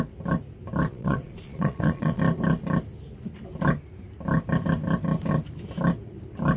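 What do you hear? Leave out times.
Hereford sow giving a steady series of short, low nursing grunts to her suckling piglets, some single and some in quick runs. This is the rhythmic grunting a sow makes to call her litter to feed and signal milk let-down.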